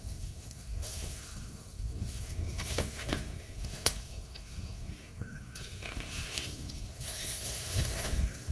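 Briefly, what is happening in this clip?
Small whole squid sizzling on a wire grill over glowing charcoal as they are basted with sauce. The hissing swells and fades.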